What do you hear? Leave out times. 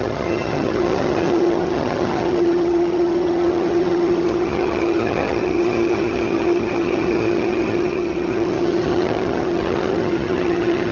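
A train running past at close range.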